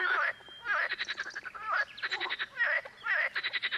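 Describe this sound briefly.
Green water frogs calling in chorus.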